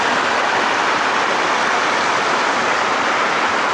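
Water spilling over a low stone weir and splashing into the shallow river below, a steady rushing splash. The river is low, so only a little water is falling over part of the weir crest.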